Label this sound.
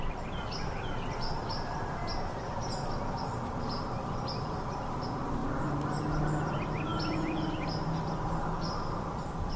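bird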